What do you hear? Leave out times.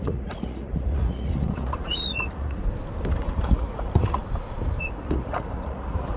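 Irregular knocks and taps on a fishing kayak.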